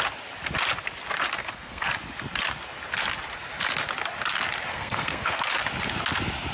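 Footsteps crunching across a beach of large rounded pebbles and cobbles, the stones clattering together under each step, a little under two steps a second.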